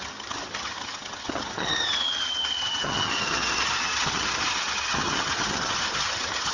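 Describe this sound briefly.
Firework fountain spraying sparks on the road.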